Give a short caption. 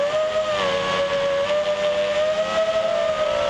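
FPV racing quadcopter's electric motors and propellers whining, recorded from the onboard camera. The pitch wavers up and down with the throttle and dips briefly several times, over a steady hiss.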